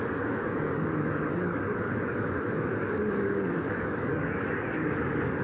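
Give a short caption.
Steady, loud rush of floodwater flowing across a road and pouring down a rock face in heavy runoff.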